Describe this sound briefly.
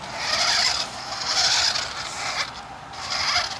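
Toy remote-control stunt car's small electric motors and gears running in repeated short spurts, stopping and starting as it drives, turns and flips in snow.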